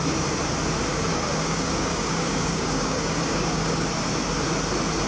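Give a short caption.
Steady, unchanging background noise with a constant low hum, like distant engines or machinery running.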